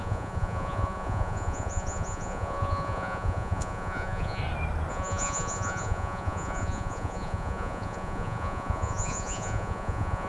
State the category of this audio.
Soundscapes > Nature